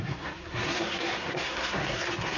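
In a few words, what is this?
paper bag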